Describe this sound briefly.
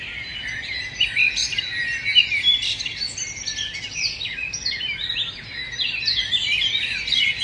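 A chorus of many small songbirds chirping and singing at once, dense and continuous with overlapping high calls.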